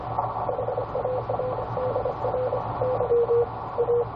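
Morse code (CW) from a ham radio transceiver's speaker: a single steady note keyed on and off in dots and dashes at a relaxed pace, over a low steady hum. About three seconds in, the note shifts slightly in pitch and gets louder.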